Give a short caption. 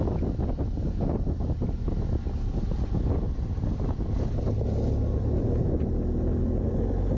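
BMW F800GS Adventure's parallel-twin engine running while riding a rough dirt road, under heavy wind noise on the camera microphone, with frequent knocks and rattles from the bumpy surface.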